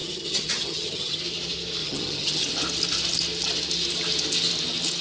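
Kitchen tap running into a stainless steel sink, the water stream splashing over vegetables rinsed by hand. A steady hiss of running water throughout.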